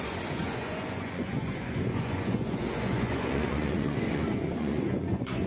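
Aluminium 900 series sliding door panel rolling along its track on its rollers: a steady rolling rumble, with a sharp knock near the end.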